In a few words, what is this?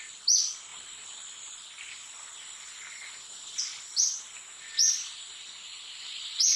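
bird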